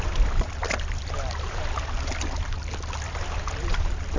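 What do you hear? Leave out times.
Outdoor field noise: water splashing and lapping with a steady low wind rumble and many scattered clicks and knocks.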